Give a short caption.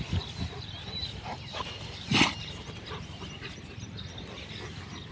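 A dog making short sounds in an irregular series.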